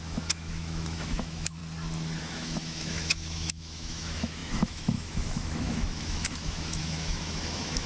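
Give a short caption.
A steady low engine hum, like a nearby vehicle, over a constant hiss.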